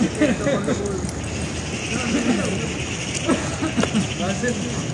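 People talking nearby, several voices overlapping, with a few sharp clicks in between.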